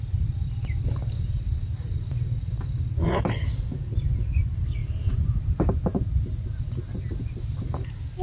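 Outdoor rural ambience: a steady low rumble under a faint, steady high insect drone, with a few sharp clicks and knocks around the middle and a short pitched call near the end.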